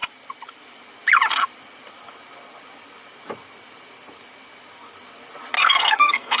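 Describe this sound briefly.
A makeup sponge dabbing liquid foundation onto skin, giving quick squeaky squishes in irregular runs.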